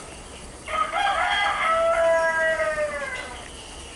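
One long animal call lasting about two and a half seconds, starting rough and then held on a clear, slowly falling note.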